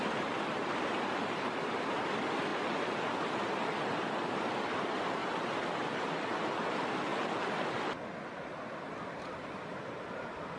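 River water rushing over rocks in shallow rapids, a loud steady rush. About seven and a half seconds in it drops suddenly to a softer, more distant flow.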